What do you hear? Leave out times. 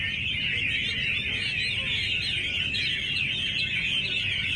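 Many caged Chinese hwameis singing at once: a dense, unbroken chorus of fast, high warbling and whistled phrases.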